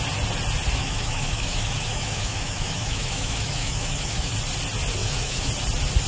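Chopped chillies, garlic, shallots and dried chillies sizzling steadily in hot oil in a pan, fried until fragrant as the first step of a stir-fry paste.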